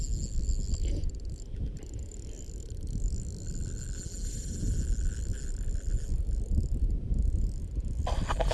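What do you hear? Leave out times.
Wind buffeting the microphone in gusts, with the whir of a spinning reel being cranked to retrieve a lure.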